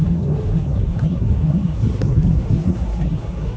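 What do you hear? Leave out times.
A vehicle driving along a road: a steady low rumble of engine and tyres.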